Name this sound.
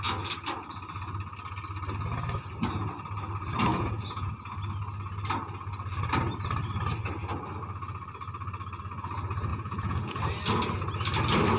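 tractor engine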